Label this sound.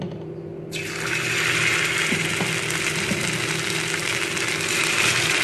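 frying chicken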